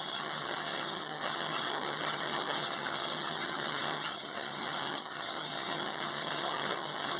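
Hailstorm: hailstones and heavy rain falling steadily.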